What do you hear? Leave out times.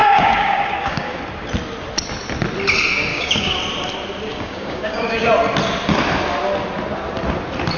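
Futsal players shouting to each other during play, in raised high voices that come again and again, with short thuds of the ball being kicked and bouncing on the wooden court.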